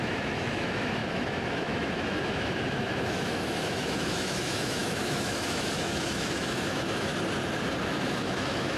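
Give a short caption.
E7/W7-series Hokuriku Shinkansen train pulling along the platform: a steady rush of wheels and running gear, growing a little louder, with high steady whining tones over it.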